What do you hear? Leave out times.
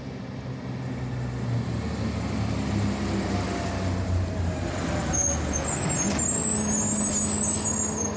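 Peterbilt garbage truck's diesel engine running steadily under its Leach rear-loader packer.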